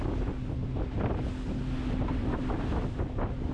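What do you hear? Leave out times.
A boat's engine hums steadily under heavy wind buffeting the microphone, with the sea washing along the hull.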